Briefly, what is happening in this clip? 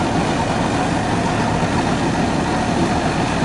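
Deutz-Fahr Agrolux 80 tractor's diesel engine running steadily under load, driving a Shaktiman Tusker rotavator that churns soil and chopped banana stalks.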